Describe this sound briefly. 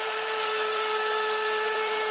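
Makita plunge router running at full speed and cutting walnut along the inside edge of an oval frame, a steady high whine over the hiss of the cut.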